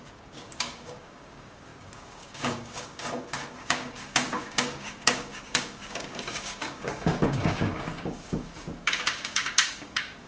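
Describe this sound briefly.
PC case side panel being handled and fitted onto the case: irregular knocks, clatter and scraping of the panel against the case, a few strikes briefly ringing.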